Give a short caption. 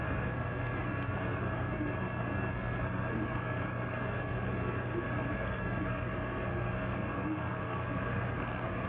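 Steady, loud hum and hiss with several constant high tones over it, unchanging throughout, with no distinct barks.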